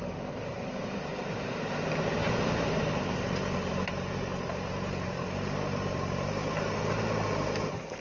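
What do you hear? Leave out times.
JCB 3DX backhoe loader's diesel engine working under load, its pitch rising and falling as the front bucket scoops and lifts river gravel.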